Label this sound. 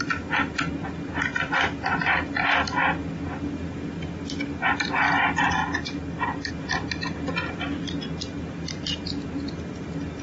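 magnetic balls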